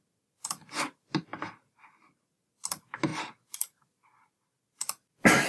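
Computer mouse clicks while a file is opened on a desktop: several sharp clicks spread over a few seconds, some in quick pairs like double-clicks, with quiet between them. Near the end comes a brief loud rush of noise.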